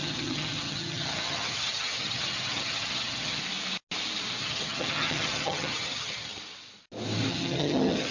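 Sliced onions sizzling in hot oil in an aluminium karahi, stirred with a wooden spoon near the end. A low motor hum runs under the sizzle at the start and again near the end. The sound drops out briefly about four seconds in, then fades away and comes back about seven seconds in.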